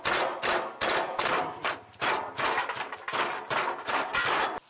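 Wooden pestle pounding chillies and herbs in a wooden mortar, a steady rhythm of about two strokes a second, stopping shortly before the end.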